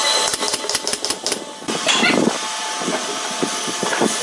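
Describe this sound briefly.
Wooden boards being handled and set in place on a workbench.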